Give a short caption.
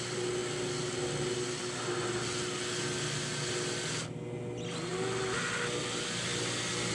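Cordless drill with a 5 mm twist bit boring a pilot hole through a fibreglass kayak hull.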